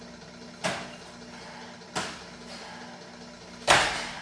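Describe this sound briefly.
Four sudden, short bursts of sound from a White Crane kung fu practitioner's forceful strikes during the Sanchin form.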